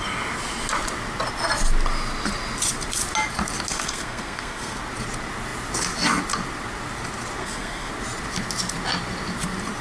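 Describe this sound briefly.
Hard plastic magnetic card cases being handled and set down on a table: scattered light clicks and taps.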